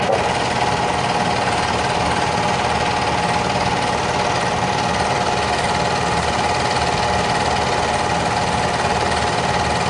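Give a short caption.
Home-movie film projector running with a steady mechanical hum and whir.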